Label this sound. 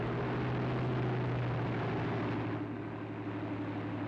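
airplane engine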